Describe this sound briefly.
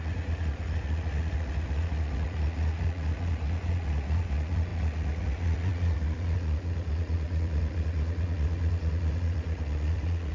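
Honda CBF600N's inline-four engine idling steadily.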